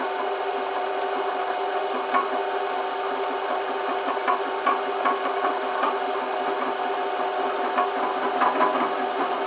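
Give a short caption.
Metal lathe running with a steady whine while a tool bit cuts along a spinning copper pipe.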